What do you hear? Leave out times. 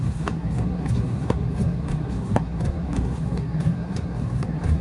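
A deck of tarot cards being shuffled by hand, cards sliding and tapping together in quick, irregular clicks.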